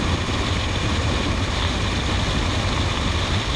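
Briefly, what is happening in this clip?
Skydiving freefall wind rushing over the camera's microphone: a steady, loud rushing noise.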